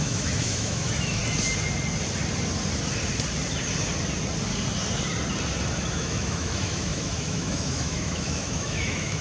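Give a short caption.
Steady outdoor ambience: an even high-pitched hiss.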